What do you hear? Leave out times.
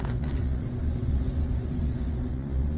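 A motor running steadily nearby: a constant low rumble with a steady hum.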